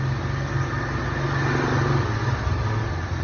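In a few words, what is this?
vehicle engine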